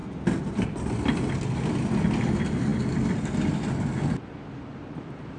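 Orange plastic trash bin on a caster dolly rolling over concrete: a steady rumble from the wheels with scattered rattles and knocks. It cuts off suddenly about four and a half seconds in, leaving quieter ambience.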